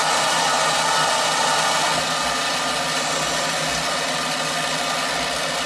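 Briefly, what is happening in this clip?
A few clicks.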